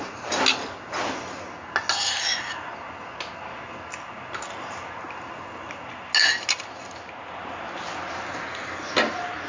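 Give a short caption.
Metal spoons clinking against a ceramic plate and an aluminium cooking pot: a few scattered clinks.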